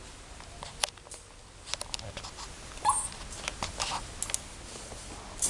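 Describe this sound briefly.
Schnoodle and Spoodle puppies playing and scuffling.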